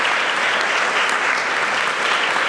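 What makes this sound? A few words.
applause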